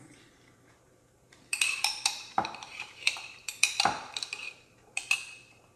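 A metal spoon clinking repeatedly against a glass mason jar as it scoops milk-soaked cookie from the milk. The clinks start about two seconds in, about a dozen sharp clicks over some four seconds, each with a brief glassy ring.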